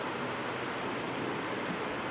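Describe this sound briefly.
Steady, even hiss of room noise with no pitch or rhythm, unchanged throughout.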